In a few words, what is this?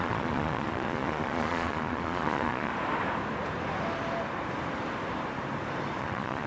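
tram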